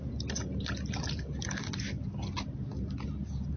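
Small wet clicks and ticks of water stirring among swamp reeds, scattered through the first three seconds, over a steady low rumble.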